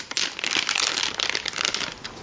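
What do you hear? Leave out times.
A small, thin plastic bag holding a few 10-sided dice, crinkling with irregular crackles as it is handled.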